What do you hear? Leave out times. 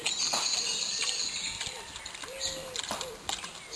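Small birds chirping.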